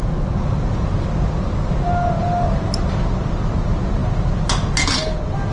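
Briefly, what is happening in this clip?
Metal serving tongs and spoons clinking against buffet dishes and trays.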